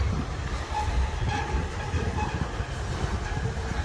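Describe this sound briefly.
A train running along the rails: a steady low rumble that holds throughout.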